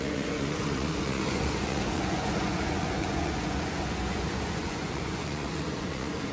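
Vactor vacuum truck running, its suction tube pulling water out of a storm-drain box: a loud, steady rush with a constant low hum from the truck's machinery.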